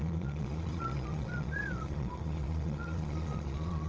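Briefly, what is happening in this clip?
Loud, steady low rumble of wind and road noise from travelling along a road.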